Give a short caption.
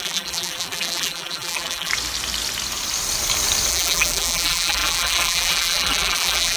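Two seasoned ribeye steaks searing in a hot cast-iron skillet.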